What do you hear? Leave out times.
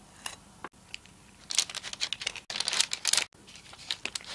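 Clear plastic glove and parchment paper crinkling in repeated bursts as cookie dough balls are pressed and shaped by hand.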